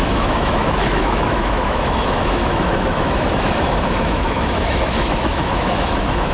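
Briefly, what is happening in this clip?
Freight train cars carrying waste containers rolling past at speed: a loud, steady rumble of steel wheels on rail with clickety-clack over the rail joints and a faint steady ringing tone.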